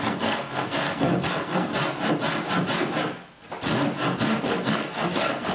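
Quick back-and-forth strokes of a thin-bladed hand pull saw cutting through the butt joint between two wooden boat rails, with a short pause about halfway. The saw is being run through the joint to close it up to a tight, square fit.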